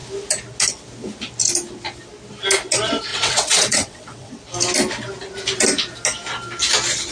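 Scissors snipping through burlap fabric in a run of quiet, irregular cuts.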